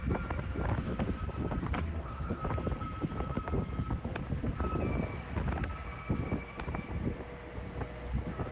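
Moving vehicle on a road: a steady low rumble of engine and road, with wind buffeting the microphone and frequent rattling knocks.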